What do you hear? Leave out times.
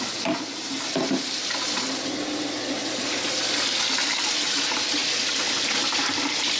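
Water running into a kitchen sink.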